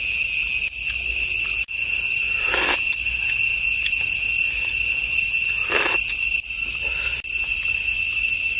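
Steady, high-pitched insect chorus droning without a break, dropping out briefly a few times. Two short louder noises stand out about three and six seconds in.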